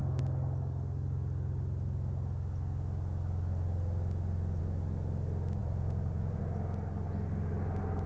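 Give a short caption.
Helicopter lingering nearby, a steady low rumble of rotor and engine.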